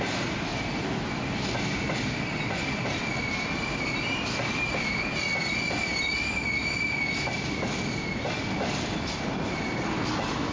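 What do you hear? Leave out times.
Class 60 diesel locomotive with a train of empty limestone hopper wagons rolling past.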